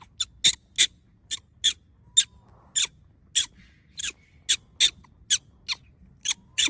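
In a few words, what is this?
monkey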